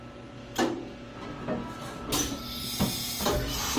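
Fadal vertical machining centre changing a tool over a steady machine hum: the tool-changer carousel moves in with a clack about a second in, then from about halfway a loud hiss of air as the drawbar releases the tool, with a few light knocks. The tool lets go without a clunk, which sounds right and is the sign that the spindle now lines up better with the tool changer.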